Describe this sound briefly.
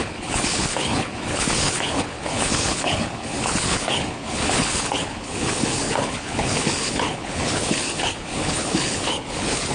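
Paper cup forming machine and double-wall cup sleeve machine running in production.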